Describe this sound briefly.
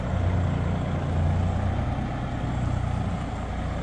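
Diesel engine of a Kenworth semi-tractor idling steadily.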